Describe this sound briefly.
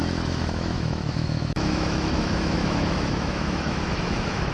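Small motorbike engine running steadily under way, with a constant rush of wind and road noise.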